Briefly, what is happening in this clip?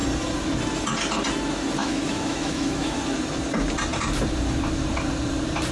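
Irregular clicks and knocks of parts and tools being handled during car-stereo installation work.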